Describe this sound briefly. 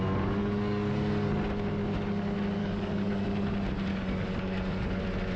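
Yamaha Bravo snowmobile's two-stroke twin engine running at a steady cruise.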